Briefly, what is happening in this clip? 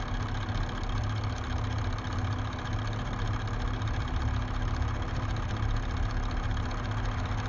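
Detroit Diesel Series 40 inline-six diesel of a 2001 New Flyer D40LF transit bus running steadily with a deep rumble and a steady hum.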